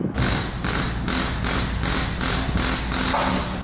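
Masking tape being pulled off the roll in one long rasping rip that pulses about three to four times a second, starting just after the beginning and cutting off sharply near the end.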